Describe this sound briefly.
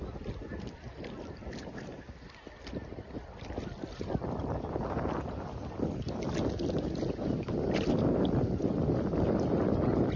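Wind buffeting the microphone, with sea water sloshing close to a camera held just above the surface of shallow water.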